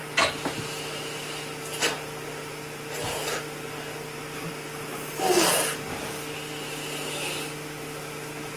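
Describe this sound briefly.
Steady hum of a BiPAP ventilator blowing air through a nasal mask, with a few short soft sounds over it.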